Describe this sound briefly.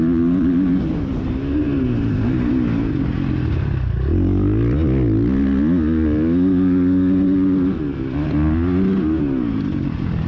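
Husqvarna FC450's 450 cc single-cylinder four-stroke engine, heard from the rider's helmet camera, revving hard and backing off over and over as the bike accelerates, shifts and slows for corners on a motocross track.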